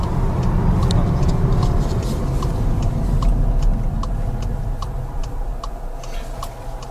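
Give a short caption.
Road and engine noise inside a Skoda Octavia's cabin, fading as the car slows.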